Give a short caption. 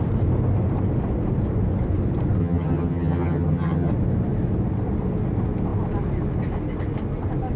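Cabin noise of an Airbus A330-300 on its landing rollout with spoilers raised: a steady low roar of engines, airflow and wheels on the runway that slowly grows quieter as the aircraft slows, with small clicks and rattles.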